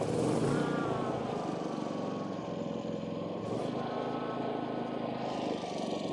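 Predator 5000 inverter generator's engine running steadily under a light load from an RV's onboard battery charger (about 3.6 amps), not yet ramped up. Its pitch eases down a little about half a second in, then holds.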